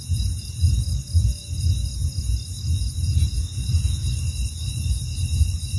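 Outdoor night ambience: a steady high-pitched chirring of night insects over an uneven low rumble on the microphone.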